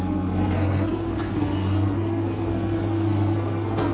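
Tata Hitachi crawler excavator's diesel engine running steadily while its hydraulic boom and bucket work a rock-and-rubble pile, a constant low hum with a faint click about three and a half seconds in.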